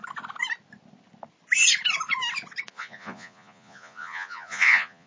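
Girls giggling and squealing in high-pitched, stifled bursts with mouthfuls of sparkling water, the loudest burst about one and a half seconds in.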